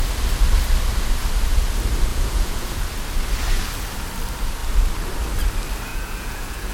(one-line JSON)
{"title": "Erfurt, Stadion Ost, Erfurt, Germany - Erfurt, Stadion Ost Tram stop ambience", "date": "2020-07-27 18:15:00", "description": "soft, sharp, and fast movements, gentle winds.\nRecording gear: LOM MikroUsi Pro, Zoom F4 Field Recorder.", "latitude": "50.96", "longitude": "11.04", "altitude": "218", "timezone": "Europe/Berlin"}